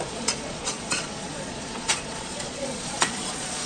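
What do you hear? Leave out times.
Noodles and cabbage sizzling on a flat steel teppan griddle while being stir-fried, with metal spatulas clacking and scraping on the plate.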